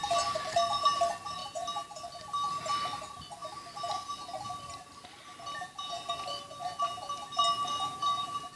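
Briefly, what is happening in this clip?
A flock of sheep: many bells on the flock ring steadily at several pitches, with some bleating.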